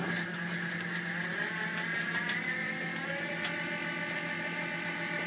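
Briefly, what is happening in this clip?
Flatbed tow truck running while its winch pulls a car up the tilted bed.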